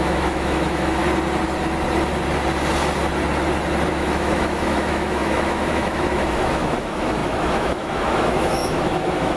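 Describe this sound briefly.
Rear-mounted Scania DSC1171 11-litre six-cylinder turbo diesel engine running under way, heard from inside the bus cabin as a steady, loud drone.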